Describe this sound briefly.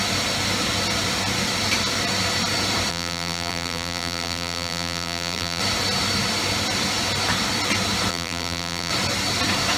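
Cylinder vacuum cleaner running steadily with a high whine, its hose nozzle sucking along a brass bed frame.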